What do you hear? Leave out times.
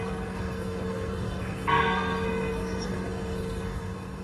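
A church bell tolling slowly.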